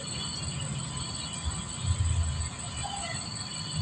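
Steady, high-pitched chorus of insects buzzing in the streamside vegetation, over a low rumble.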